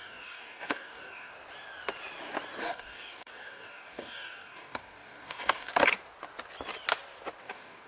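Cardboard box being opened by hand: the flaps are pulled up with scattered sharp crackles and scrapes, the loudest cluster about six seconds in. Birds sing in the background with repeated short downward-sliding chirps.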